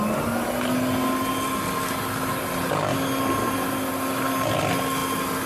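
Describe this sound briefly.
Electric hand mixer running steadily, its twin beaters whisking thin, milky cake batter in a plastic bowl.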